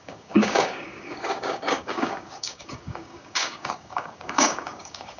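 A small cardboard box being handled and opened by hand: irregular rustles and scrapes of its flaps, with sharp clicks and taps, the loudest about half a second in and about four and a half seconds in.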